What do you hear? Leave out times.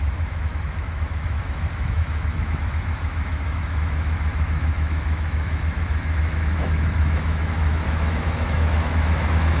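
Two-car KiHa 40 diesel railcar set pulling away: its diesel engine drones steadily under power.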